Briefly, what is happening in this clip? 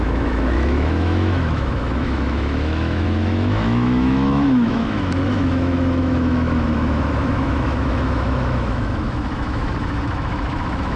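Motorcycle engine running while the bike is ridden.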